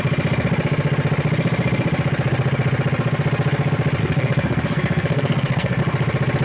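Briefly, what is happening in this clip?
Small inboard engine of a motorized outrigger boat (bangka) running steadily under way, loud and even with a fast, regular pulse.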